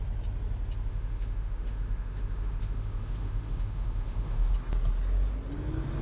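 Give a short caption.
Semi truck's diesel engine and road noise heard from inside the cab while driving: a steady low drone.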